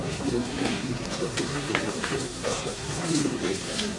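Indistinct low chatter of several people talking among themselves in a meeting room, with a few light clicks and knocks in the middle.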